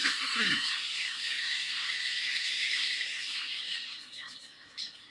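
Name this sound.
rain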